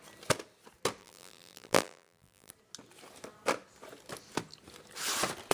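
A VHS tape box being handled on a wooden tabletop: a string of sharp clicks and knocks, then a brief scraping rustle near the end.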